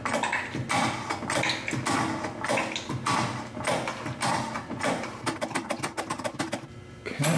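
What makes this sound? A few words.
hydraulic line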